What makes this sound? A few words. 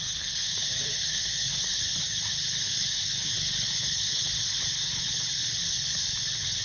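insects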